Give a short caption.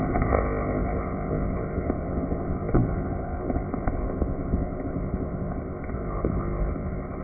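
Water gushing out of a large corrugated pipe and splashing into a pond as a load of small channel catfish is flushed through it: a steady, dull rush of water with faint splashes.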